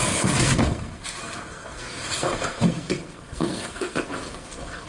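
Cardboard box flaps banging and rustling as a person bursts out of a large box, followed by scattered short knocks and stifled, muffled laughter.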